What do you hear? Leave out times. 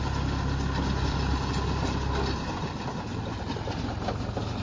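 John Deere tractor's diesel engine running steadily under load while driving a round baler, with the baler's machinery whirring as it picks up straw.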